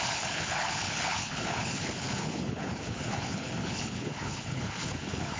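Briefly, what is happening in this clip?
SAME Tiger 75 tractor's diesel engine running steadily under light load while it tows and powers a Sipma Maja 7535 bale wrapper.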